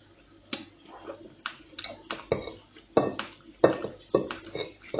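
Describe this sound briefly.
Eating sounds close to the microphone: chewing and smacking on fried chicken.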